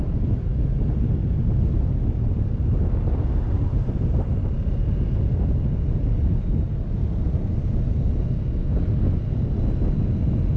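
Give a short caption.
Steady wind buffeting a microphone mounted on an ATV moving at road speed, with the ATV's engine running steadily underneath.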